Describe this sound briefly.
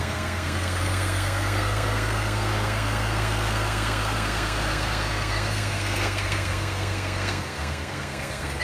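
Diesel engines of a squash harvester and a forklift running steadily.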